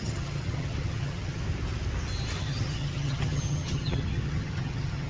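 Steady low outdoor rumble, with a few faint high chirps and light clicks about halfway through.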